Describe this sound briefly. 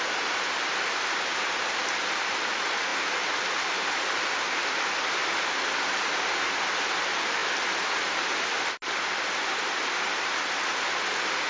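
Heavy rain falling steadily, water pouring off a roof eave.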